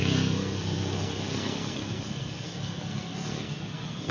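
A motor vehicle engine running close by, loudest at the start and fading over the first few seconds. A single sharp knock sounds near the end.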